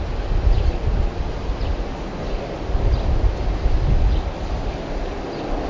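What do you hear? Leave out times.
Distant low rumble of two AV-8B Harrier jets' Pegasus turbofan engines as they approach slowly for a vertical landing, rising and falling in uneven surges.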